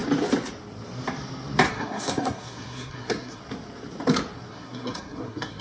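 Handling noise as a vehicle seat belt is pulled through the plastic belt path of a rotating car seat base: the webbing slides and there are irregular plastic and metal clicks and knocks, about five clear ones, from the latch plate and the seat shell.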